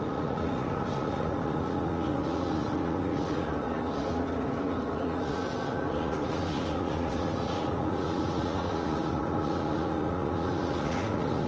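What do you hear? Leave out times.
The 6.7-litre Cummins ISBe turbo diesel of a 2011 BMC Belde city bus running under way, heard from inside the passenger cabin; its note rises and drops as the bus pulls along.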